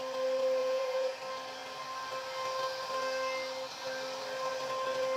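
CNC router spindle running with a steady high whine while its bit cuts grooves into a wooden door panel, over a hiss of the cutting.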